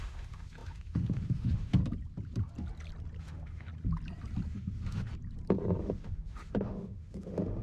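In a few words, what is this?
catfish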